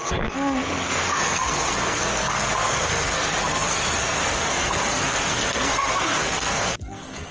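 Steady rain falling on an outdoor swimming pool, a constant even hiss that cuts off abruptly near the end. A single thump just at the start.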